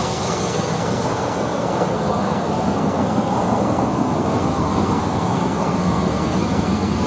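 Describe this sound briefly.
Diesel locomotive engine working hard under power, loud and steady with a mix of engine tones and rushing noise.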